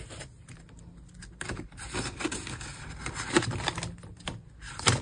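Paper banknotes and envelopes rustling and crinkling as cash is counted and slid into binder envelopes, with a few soft scattered clicks.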